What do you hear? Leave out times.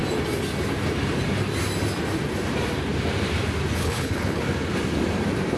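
Loaded covered hopper cars of a freight train rolling past at speed: a steady rumble of steel wheels on the rails, with occasional clicks as wheels cross the joints.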